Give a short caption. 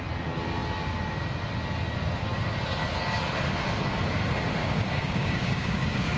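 Airbus A320-232's IAE V2527 turbofans at takeoff thrust during the takeoff roll.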